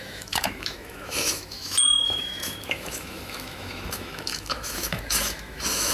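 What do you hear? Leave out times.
Two people eating noisily: slurping noodles and chewing with open mouths, with many irregular wet smacks and clicks.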